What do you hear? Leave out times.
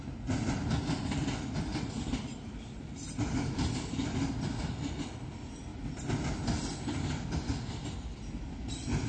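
Railroad cars of a passing train rolling by, their wheels clicking over the rail joints.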